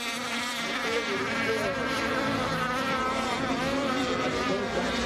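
Several radio-controlled racing catamarans running flat out, their motors making a steady high whine, with several pitches wavering up and down as the boats pass.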